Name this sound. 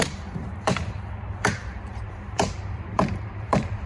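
hatchet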